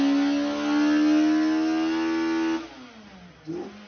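A car engine accelerating hard, its pitch climbing steadily for nearly three seconds. The sound then drops off suddenly and falls away in pitch as the throttle is lifted.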